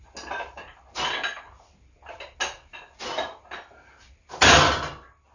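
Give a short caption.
Iron plates on plate-loaded dumbbells clinking and knocking as the dumbbells are swung through curls.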